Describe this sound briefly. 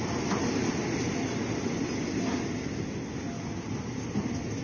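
Freight train of tank wagons rolling past close by: a steady rumble and rattle of steel wheels on the rails, with a few sharp clacks at rail joints.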